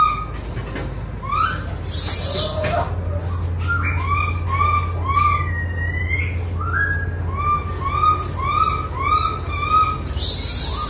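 An animal calling: a series of short, high, rising-and-falling notes repeated about two a second, broken by two louder bursts of hiss, about two and a half seconds in and near the end.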